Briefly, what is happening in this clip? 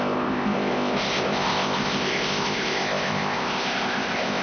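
Pre-war sports racing cars, including a 1936 Lagonda LG45, running at racing speed with engines revving, the pitch rising and falling as they accelerate past.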